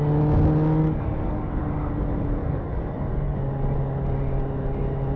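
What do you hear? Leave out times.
Sport motorcycle fitted with a new exhaust, ridden at road speed.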